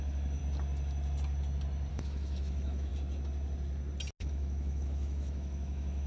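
Mechanised fishing boat's inboard diesel engine running steadily, a loud low drone, with a split-second dropout about four seconds in.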